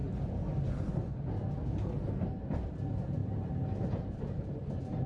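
Iyotetsu streetcar running along street track, heard from inside the car: a steady low rumble with scattered clicks from the wheels on the rails.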